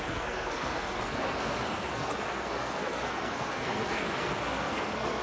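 Fast-flowing river water rushing past, a steady, even noise.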